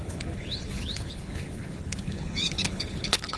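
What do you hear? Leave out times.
Birds chirping in short, quick calls every so often over a steady low background noise.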